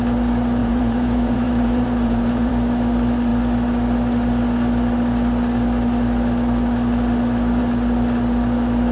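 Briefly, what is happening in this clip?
A steady hum with one strong low tone, unchanging throughout.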